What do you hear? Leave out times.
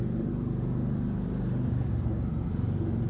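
Small ride-on race car running along its guided track: a steady motor hum with the rumble of its wheels, shifting in pitch a couple of times as its speed changes.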